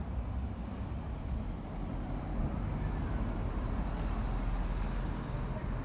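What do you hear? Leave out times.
Road traffic.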